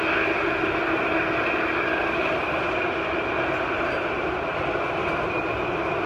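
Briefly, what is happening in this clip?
Train's passenger cars rolling past on the rails, a steady rumble with a steady whine riding over it.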